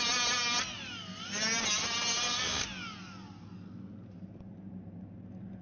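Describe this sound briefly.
MIG welding and a power tool on the steel floor pan and rear wheel arch of a BMW E30, welding up the holes left by the roll-cage mounts.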